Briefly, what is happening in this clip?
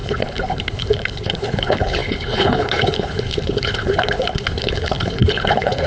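Underwater water sound picked up by an action camera in its waterproof housing.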